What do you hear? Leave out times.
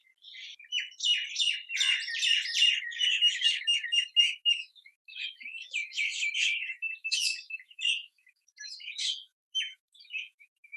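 Small birds chirping and twittering.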